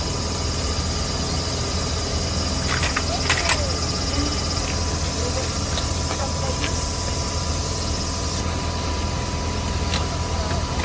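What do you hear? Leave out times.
Large tour coach idling, a steady low engine hum.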